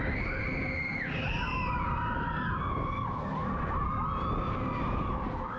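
Several riders screaming over and over, long held cries that overlap and rise and fall, over the steady rumble of a spinning Eli Bridge Scrambler ride.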